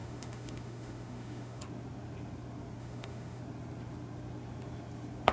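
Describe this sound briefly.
Steady low hum of room tone.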